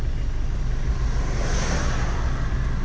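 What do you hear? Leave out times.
Steady low rumble of a car's engine and tyres, heard from inside the cabin while driving in slow traffic.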